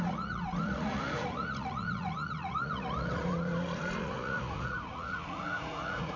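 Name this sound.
siren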